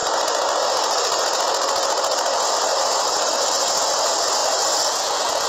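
Tandem-rotor military helicopter hovering low over water: a loud, steady rush of engine and rotor noise.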